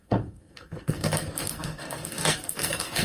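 A knife blade cutting through a cardboard box and its packing tape: an uneven scratchy crackling with sharp clicks. It begins about half a second in, after a brief silence.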